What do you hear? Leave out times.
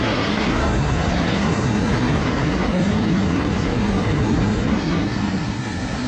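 2017 Rotax Max Senior 125 two-stroke kart engine, fitted with a restrictor, running at speed on track: its note climbs on the straights and falls away each time the driver lifts for a corner, several times over.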